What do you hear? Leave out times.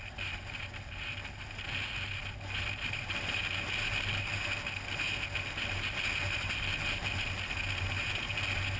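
Steady road and wind noise from a car cruising at highway speed.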